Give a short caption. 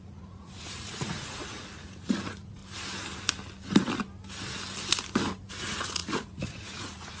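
Hands pressing and squeezing thick slime, giving irregular crackling and popping clicks as air pockets burst.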